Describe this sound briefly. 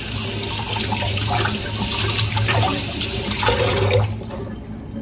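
A few sharp knocks and clatters.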